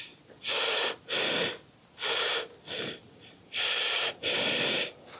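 A person breathing hard close to the microphone: three breaths, each an in-breath followed by an out-breath.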